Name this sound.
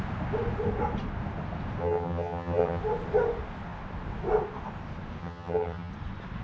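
dog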